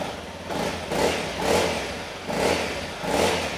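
Honda CRF250L's single-cylinder four-stroke engine breathing through its stock exhaust: it idles, then from about half a second in it is revved in a series of short throttle blips, about once a second. Quite a sweet sound but nothing outrageous: the quiet, mild note of the stock exhaust.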